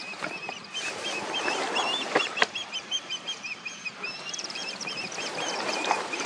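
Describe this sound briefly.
Ospreys calling from their nest: a long run of rapid, high whistled chirps, the territorial call given at someone near the nest.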